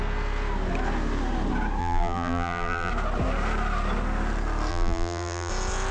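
Two drift cars sliding in tandem, their engines revving up and down at high revs while the tyres squeal and skid.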